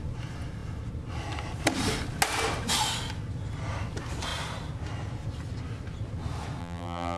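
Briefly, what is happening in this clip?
Machetes striking round shields.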